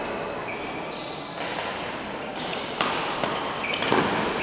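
Badminton rally: a few sharp racket hits on the shuttlecock, the loudest about three seconds in, with short high squeaks of shoes on the court floor.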